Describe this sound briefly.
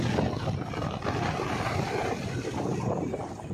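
JCB 3DX backhoe loader driving along a road: its diesel engine running and tyres rolling, a steady rumble with wind buffeting the microphone.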